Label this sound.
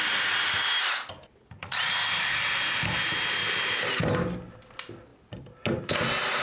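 drill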